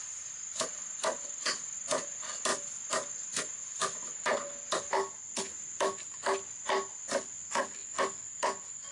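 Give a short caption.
Insects keep up a steady high-pitched drone.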